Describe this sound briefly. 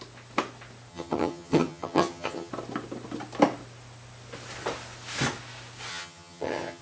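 Scattered small clicks, taps and knocks of hands pressing and adjusting a pickup, with foam padding underneath, into the top of a hollowbody electric guitar, over a steady low hum.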